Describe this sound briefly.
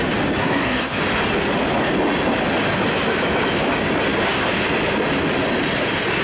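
Covered hopper cars of a CSX freight train rolling past close by, a steady rumble of wheels on rail with clickety-clack over the joints.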